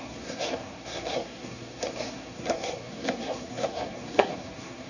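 Knife rough-chopping fresh basil on a cutting board: irregular knocks about twice a second, with one sharper, louder knock near the end.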